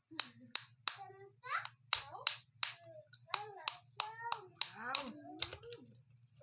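Close-up mukbang eating sounds from raw clams: a quick uneven run of sharp wet smacks and slurps, some ending in short squeaky sounds. A steady low hum lies underneath.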